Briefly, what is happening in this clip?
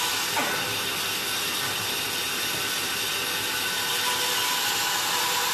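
Small bandsaw running steadily while its blade cuts slowly through a thick block of solid wood, with a few short ticks along the way.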